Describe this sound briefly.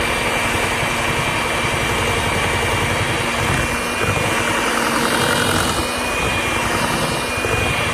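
Electric hand mixer running steadily, its beaters whipping a thick shea butter cream in a stainless steel bowl: a constant motor whine over the churning of the beaters.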